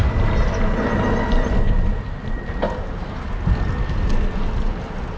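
Wind rumbling on the microphone of a camera riding along on a bicycle, mixed with road traffic, and a single sharp click about two and a half seconds in.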